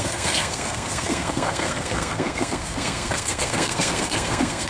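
Dobermann puppies scrambling about on a padded quilt: faint, scattered rustling of the fabric and light pattering of small paws.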